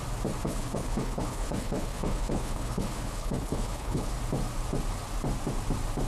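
Marker writing on a whiteboard: faint, irregular taps and short strokes, a few a second, as letters and symbols are written.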